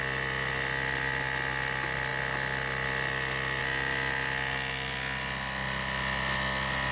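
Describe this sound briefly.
Small electric motor running steadily: a continuous hum with a high whine over it.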